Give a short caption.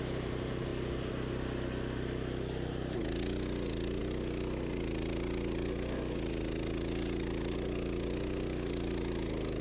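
Power King walk-behind stump grinder running at full throttle while grinding out a palm stump, with a dense grinding hiss over the engine.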